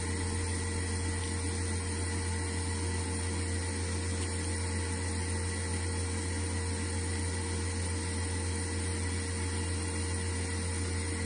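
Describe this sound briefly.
A steady low electrical hum with a few faint higher steady tones over it, unchanging throughout; no handling clicks stand out.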